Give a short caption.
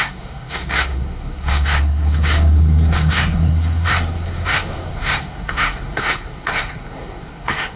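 Kitchen knife chopping fresh herbs on a wooden cutting board.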